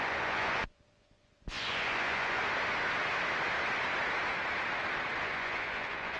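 A hall audience applauding, a dense and loud clapping. It cuts off abruptly about half a second in and resumes just as suddenly a second later, then starts to fade near the end.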